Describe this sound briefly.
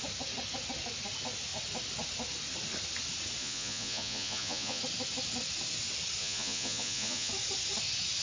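Chickens clucking here and there over a steady high hiss, with a few sharp clicks.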